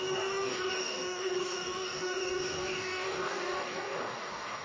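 Ferris wheel's electric tyre drive running with a steady mechanical whine over a rushing noise; the whine fades about three seconds in.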